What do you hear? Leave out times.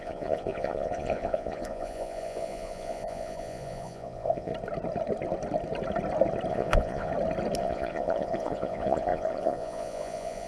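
Underwater sound on a scuba dive.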